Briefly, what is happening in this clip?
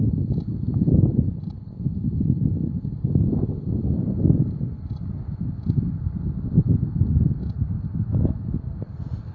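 Wind buffeting a phone microphone outdoors in the cold: irregular low rumbling gusts that swell and drop throughout.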